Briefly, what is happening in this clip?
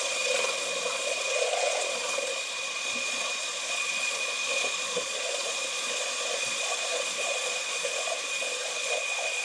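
Electric drill with a paddle mixer attachment stirring a wet cement mix in a plastic tub.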